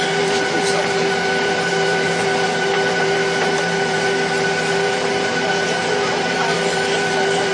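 Steady cabin noise inside a Boeing 737-900ER taxiing: its idling CFM56-7B engines give a whine of several steady tones over an even rushing hiss.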